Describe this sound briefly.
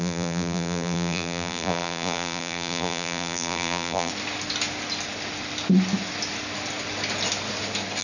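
Carp fillet pieces frying in a pan of hot oil: faint sizzling with scattered small crackles over a low steady hum.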